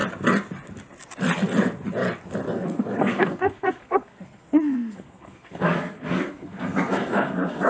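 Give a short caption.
Six-week-old puppies and their mother dog play-fighting face to face: short growls and whimpers coming in irregular bursts.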